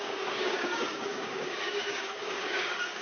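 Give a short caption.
Coal cars of a CP freight train rolling past close by: steady rumble of steel wheels on rail with scattered sharp clicks and a thin squeal from the wheels.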